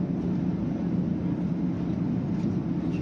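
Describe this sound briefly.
Airliner cabin noise in flight on approach: a steady drone of jet engine and airflow heard from inside the cabin, with a steady low hum.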